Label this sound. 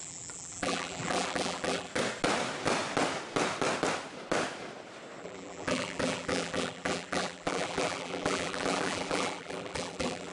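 firework cake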